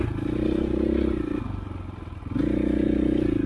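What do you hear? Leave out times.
KTM 500 EXC single-cylinder four-stroke enduro engine under way on a trail, its note rising and falling with the throttle, with a few sharp surges and several knocks from the bike.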